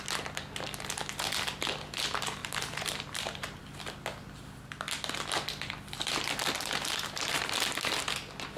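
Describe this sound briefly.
Clear plastic bag crinkling as a remote control is unwrapped from it by hand.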